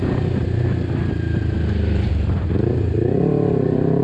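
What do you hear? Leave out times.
Kawasaki Ninja 250 FI parallel-twin engine with an R9 aftermarket exhaust, heard while riding: it holds steady cruising revs.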